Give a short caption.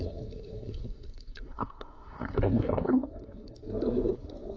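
Muffled underwater noise picked up through an action-camera housing.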